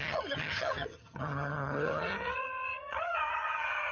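Beagle howling: two long drawn-out howls in a row, the first gliding up in pitch before it holds steady.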